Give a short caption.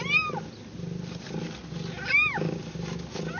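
Newborn kittens mewing: five short, high squeaks that rise and fall in pitch, the last one fainter. Under them runs the mother cat's low, steady purring.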